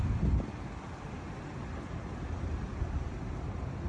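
Car and traffic noise through a dashcam microphone: it cuts in suddenly as a steady low rumble under a hiss, with a brief louder low thump about half a second in.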